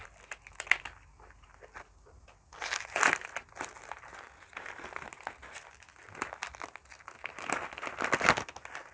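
Thin plastic bags crinkling as they are handled and a small packet opened, in irregular crackles with louder bursts about three seconds in and near the end.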